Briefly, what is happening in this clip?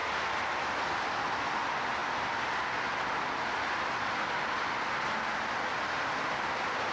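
Steady road traffic noise.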